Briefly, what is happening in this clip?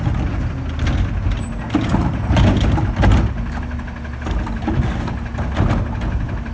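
Recycling truck's diesel engine running while its automated arm dumps a cart: a run of bangs and clatters as the cart is shaken and recyclables drop into the carry can. A short air hiss follows.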